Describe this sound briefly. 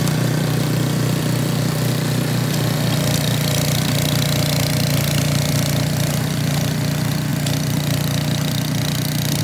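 Two-stage gas snow blower's single-cylinder engine running steadily while the machine clears snow, growing slightly fainter as it moves off along the cleared path.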